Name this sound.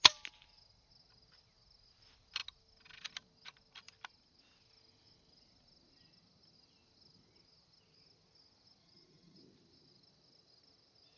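air rifle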